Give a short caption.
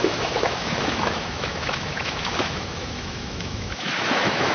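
Small waves washing up onto a sandy beach.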